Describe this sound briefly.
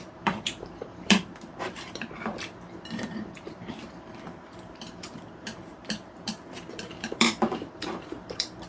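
Chopsticks and a spoon clinking and scraping against ceramic plates and bowls during a meal: irregular sharp clicks, a few louder knocks among them, over a faint steady hum.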